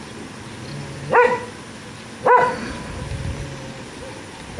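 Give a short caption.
A dog barking.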